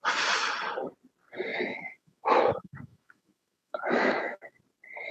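A man breathing hard from exertion: about five loud, rasping breaths, roughly a second apart.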